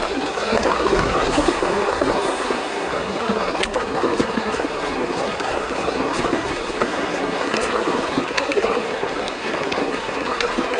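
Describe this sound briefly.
Fast, shallow river current rushing over a stony bed, a steady rush of water.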